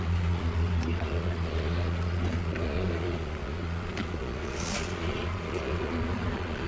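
Honeybee colony buzzing steadily from an open hive box, with a few faint clicks.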